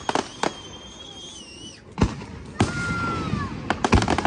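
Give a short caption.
Aerial fireworks display: a rapid series of sharp booms and crackling bursts, coming in clusters.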